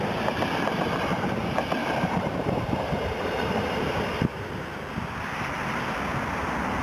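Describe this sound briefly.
Passenger train passing at close range.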